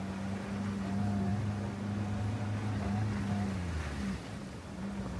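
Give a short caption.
Force Gurkha's diesel engine running steadily under way, heard from inside the cabin, with road and tyre noise.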